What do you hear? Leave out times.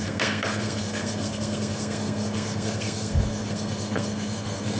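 Writing on a board.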